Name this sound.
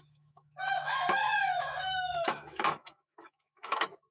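rooster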